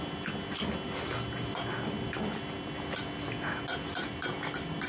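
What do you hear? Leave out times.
Metal forks clinking and scraping against ceramic plates as noodles are twirled and lifted.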